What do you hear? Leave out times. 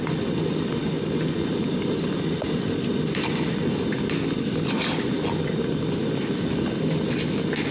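Utensil clicks and knocks while crystallized honey is dug and scraped out of its container into a pot.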